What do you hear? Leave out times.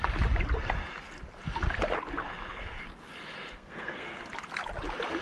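Canoe paddle strokes: the blade swishes and splashes through the water a few times, with low wind rumble on the microphone between strokes.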